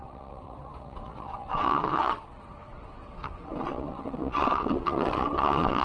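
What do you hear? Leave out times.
Edges scraping across packed snow in a series of turns down a slope.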